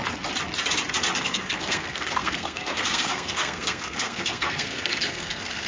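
Hailstones pelting down on parked pickup trucks, a dense, rapid clatter of countless small hits on sheet metal and glass.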